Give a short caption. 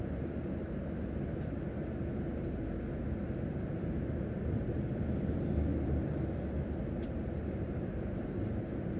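A bus's engine idling while the bus stands still, heard from inside the cabin as a steady low hum.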